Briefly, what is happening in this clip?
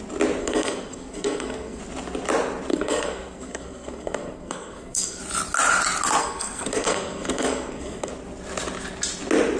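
Mouth chewing and crunching pieces of a water-softened clay kulhad.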